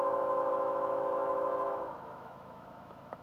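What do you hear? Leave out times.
Horn of a GE Evolution Series diesel locomotive leading a freight train, sounding the grade-crossing signal: long, long, short, long.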